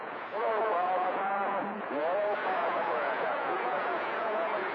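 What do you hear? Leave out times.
A CB radio receiver on channel 28 picking up long-distance skip.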